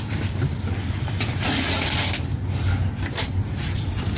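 Cardboard rustling and scraping as a large shipping box is handled and its packing tape is cut with a box cutter, with a few sharp clicks.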